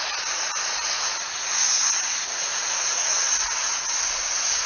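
Garden hose spraying a steady jet of water, used to rinse the soap out of a car-wash mitt.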